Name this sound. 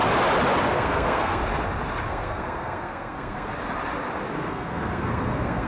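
jet engine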